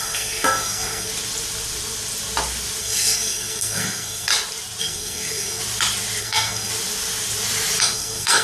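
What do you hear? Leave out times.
Gulab jamun frying in hot oil in a metal kadai, the oil sizzling steadily, while a steel spoon bastes and turns them, clinking and scraping against the pan at irregular intervals.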